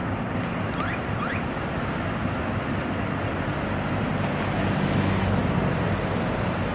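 PKP SM31 diesel shunting locomotive running with a steady low engine hum, growing a little louder as it passes beneath about four and a half seconds in. Two brief faint rising chirps sound about half a second in.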